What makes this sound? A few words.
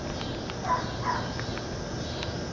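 insects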